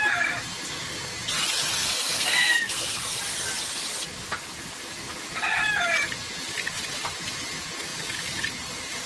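Chickens calling: four short calls spaced a few seconds apart. A steady hiss starts about one and a half seconds in and cuts off sharply near the middle.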